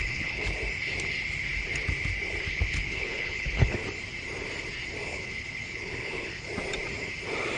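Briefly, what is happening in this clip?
A steady chorus of crickets chirring without a break.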